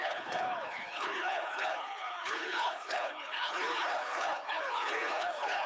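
A dense crowd of football fans shouting and cheering together at close range, many voices overlapping without a break, with a few sharp knocks and a steady held tone running underneath.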